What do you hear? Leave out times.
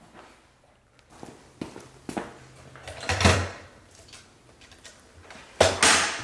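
Knocks and clatters of drawers and cupboard doors opened and shut in a hurried search.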